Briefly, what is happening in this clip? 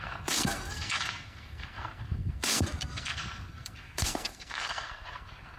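Suppressed short-barrelled 5.56 rifle with a Griffin Recce 5 suppressor firing supersonic rounds.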